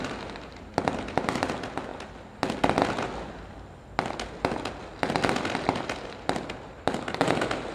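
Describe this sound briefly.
A multi-shot 'sky shot' aerial firework battery firing a rapid, dense string of bangs and crackles.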